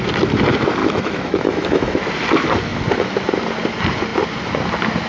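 Suzuki Jimny crawling up a steep, stony dirt slope: its tyres crunch over loose rocks and gravel in many small irregular cracks and pops, over a low, steady engine hum.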